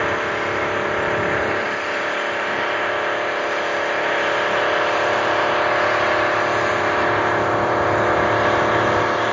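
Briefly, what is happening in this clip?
Wright Earthquake four-wheel-drive tractor's Detroit Diesel engine running steadily under heavy load, pulling a 20-bottom plow through the field.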